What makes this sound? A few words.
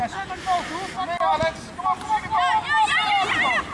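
children shouting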